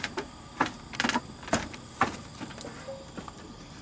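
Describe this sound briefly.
Sharp knocks and clatters of firewood sticks and a large flat metal pan being handled and set up over a small wood fire.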